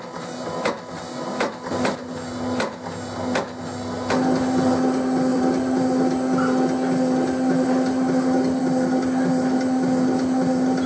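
Lock cycle-testing machine: a motor-driven arm turns a mortise lock's thumbturn over and over, its mechanism clicking sharply about every three-quarters of a second. About four seconds in this gives way to the steady, pitched hum of a small geared electric motor driving a tipping mechanism back and forth.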